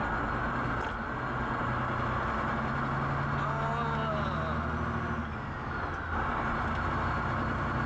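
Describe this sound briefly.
Diesel engine of a semi truck, heard from inside the cab, running steadily at low speed.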